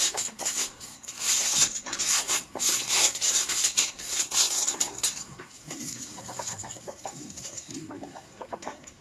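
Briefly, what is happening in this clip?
Domestic chickens clucking now and then.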